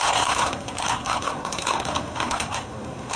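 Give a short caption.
Plastic 3x3 Rubik's cube being turned fast by hand.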